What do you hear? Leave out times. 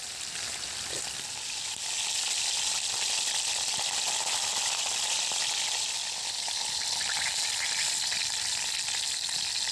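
Masala-coated chicken leg pieces deep-frying in a pan of hot oil.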